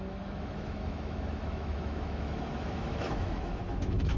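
Diesel engine of a 2023 Peterbilt 548 straight truck being cranked and starting, its low rumble building until it catches about four seconds in. A few sharp clicks come near the end.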